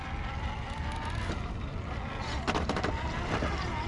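Electric motor and drivetrain whine of a Vanquish VS4-10 Phoenix RC scale crawler, its pitch wavering with the throttle as the truck crawls through shallow water over rock. A quick cluster of clicks and knocks a little under halfway through.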